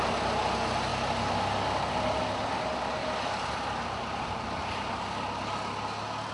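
Air-cooled Tatra T-928-14 V8 diesel of an OT-64 SKOT armoured personnel carrier running as the vehicle drives away, its steady engine note fading gradually.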